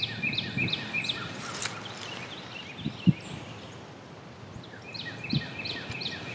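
Wild birds singing: a quick series of short repeated chirps at the start and another about four and a half seconds in, with a soft thump around the middle.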